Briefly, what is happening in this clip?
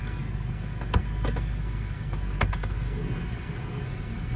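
A vehicle's engine running steadily at low revs, heard from inside the cab. Sharp clicks and knocks come now and then over the hum.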